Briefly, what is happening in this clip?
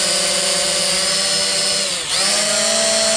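Small quadcopter drone's electric motors and propellers whining steadily as it hovers close by, the pitch wavering as the motors adjust.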